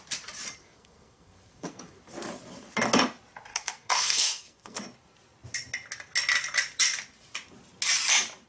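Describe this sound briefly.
Irregular metal clanks and clatter of pneumatic nailers and hose fittings being handled and set down on a wooden pallet, with a few short hissing bursts of air as the coil hose's quick coupler is swapped between nailers. The compressor motor is not running.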